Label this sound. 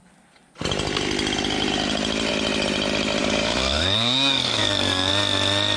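chainsaw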